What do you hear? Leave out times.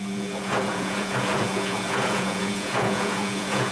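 Bosch WAB28220 front-loading washing machine turning its drum in a delicates wash: a steady motor hum, with wet laundry and water sloshing and thudding irregularly inside the drum.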